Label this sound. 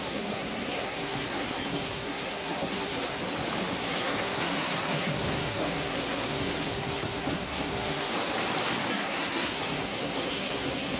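ocean waves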